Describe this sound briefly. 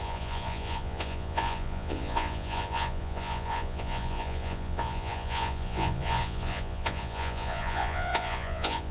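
Wooden spatula scraping and stirring melting butter in a nonstick frying pan over a gas burner, with many short scrapes and taps against the pan over a steady low hum.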